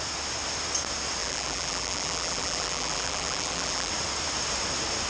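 A steady high-pitched hiss, with two sharp ticks: one about half a second in and one near the end.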